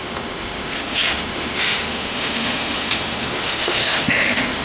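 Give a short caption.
Breaded bass fillet pieces deep-frying in a pot of hot oil: a steady sizzle.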